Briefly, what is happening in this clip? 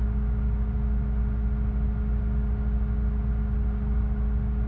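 Tugboat's diesel engines running steadily under load, a constant low drone with a steady hum in it.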